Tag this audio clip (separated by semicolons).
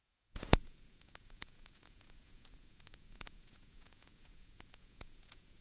33rpm; album; crackle; LP; needle; noise; pop; record; surface-noise; turntable; vinyl